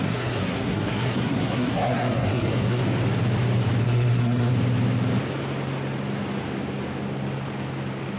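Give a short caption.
Motorboat engines droning steadily as boats run past at speed, over the rush of waves and wake and wind on the microphone.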